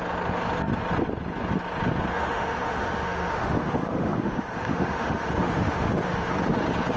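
Bobcat S175 skid steer loader's diesel engine running steadily, with scattered short knocks and clanks from about halfway through; the sound cuts off shortly before the end.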